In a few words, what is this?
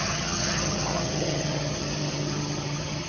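engine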